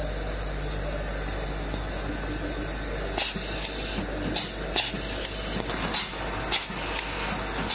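WPM-2502 nylon cable tie machine running, a steady hiss over a low hum. Sharp clicks and taps begin about three and a half seconds in and come irregularly, about one or two a second.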